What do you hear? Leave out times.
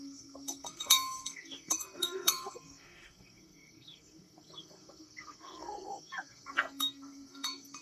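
Metal bells on the collars of chained Tibetan Mastiffs clanking and ringing as the dogs move, with their chains rattling against concrete.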